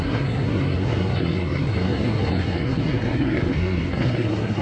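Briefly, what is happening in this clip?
Harley-Davidson V-twin motorcycle engine running under way.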